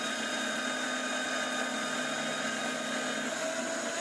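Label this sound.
power tool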